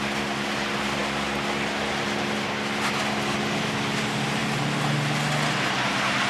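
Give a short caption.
Skid cars' engines, front-wheel-drive cars with skid plates on the back, running at steady held revs.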